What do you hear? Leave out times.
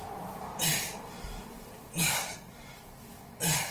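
A man breathing hard during alternating V-ups.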